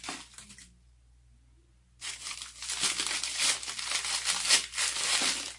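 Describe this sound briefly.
Crinkling and crackling as a bath bomb fizzes and dissolves in bath water. The sound comes in a few short spells.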